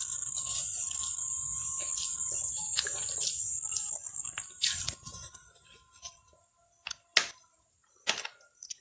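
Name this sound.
chewing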